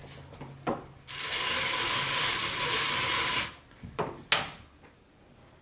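Wool being carded on an older Patrick Green hand-crank drum carder: a steady scratchy rasp of fibre on the wire carding cloth for about two seconds that stops abruptly, followed by two sharp knocks.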